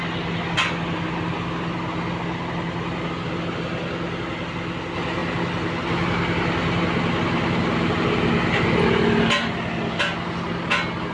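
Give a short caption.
Hino truck's diesel engine idling steadily while its air conditioning is charged with refrigerant gas.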